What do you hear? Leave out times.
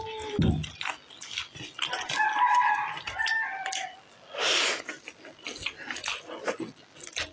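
Two people eating instant noodles by hand, with close wet chewing and many small mouth clicks.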